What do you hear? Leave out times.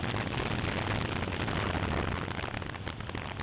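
Loud, steady rush of wind and motor noise heard from on board a radio-controlled model airplane in flight.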